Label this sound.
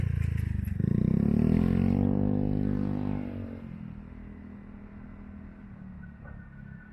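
motor vehicle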